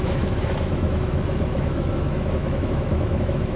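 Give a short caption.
Caterpillar C13 diesel engine of a NABI 416.15 transit bus running, heard from on board as a steady drone with a hum.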